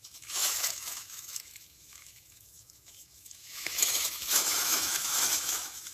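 Dry fallen leaves crackling and rustling as a hand picks wild greens from the leaf litter. There is a short spell about half a second in and a longer one from about three and a half seconds in, with a sharp click near the end.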